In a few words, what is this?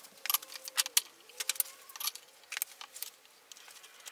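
clamps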